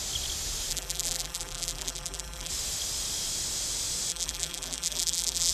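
Steady high chorus of insects in summer woodland, with a faint low rumble underneath.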